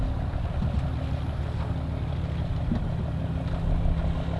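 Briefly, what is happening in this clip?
An engine idling steadily: a low, constant hum with a fast, even pulse.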